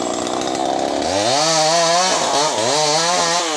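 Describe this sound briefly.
Stihl 070 two-stroke chainsaw idling.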